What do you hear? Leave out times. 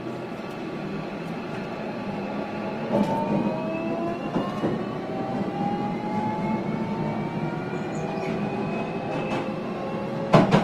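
JR Kyushu 305 series electric train heard from inside motor car MoHa 305-5.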